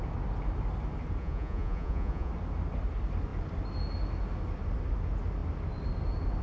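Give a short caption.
Diesel engines of a four-unit lash-up of EMD G22UB and G12 locomotives running as a loaded freight train approaches, a steady low rumble that grows slowly louder.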